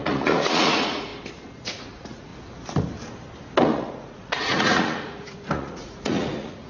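A string of thumps, knocks and clunks a second or so apart, among them a car door being opened.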